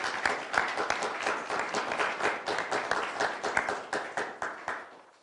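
A small group of people applauding, with many hands clapping together; the applause thins out and dies away near the end.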